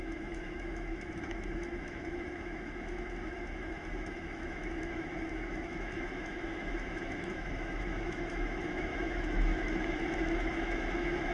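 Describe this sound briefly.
Steady road noise of a bicycle rolling on pavement.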